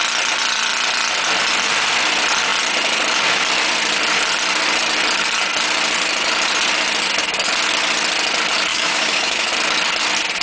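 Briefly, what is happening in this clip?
Model 90-degree V-twin spark-ignition engine, fired by two separate ignition systems, running steadily with a fast, even mechanical chatter.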